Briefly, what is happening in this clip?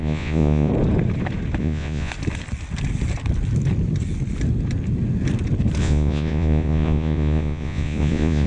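Wind buffeting the microphone of a camera on a fast downhill mountain-bike descent, over the steady rumble of knobby tyres on a dirt trail and the bike rattling over roots and bumps.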